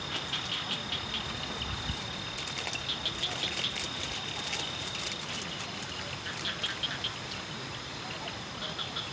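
Night insects calling: a steady high trill through about the first half, with repeated short chirping phrases throughout, over a steady light patter of rain.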